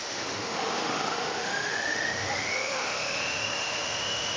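Motorboat engine running loudly, getting louder about a second in as its high whine rises steadily in pitch and then holds level: the engine revving up as the boat gathers speed.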